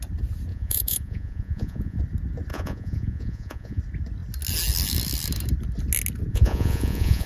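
A fishing reel's mechanism grinding and clicking as a hooked fish is played on a feeder rod, over a steady low rumble, with a short hissing burst about five seconds in.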